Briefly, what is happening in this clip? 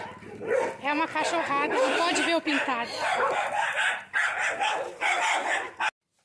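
Several dogs barking again and again, with loud handling and movement noise around them.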